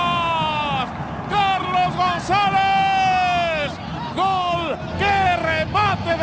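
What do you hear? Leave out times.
Spanish-language football commentator's drawn-out goal cry.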